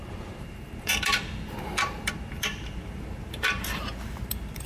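Light clicks and taps of small parts and tools being handled, starting about a second in, irregular and spaced out.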